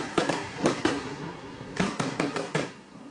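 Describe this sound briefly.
Willow Box compound firework (a multi-shot barrage cake) firing shot after shot.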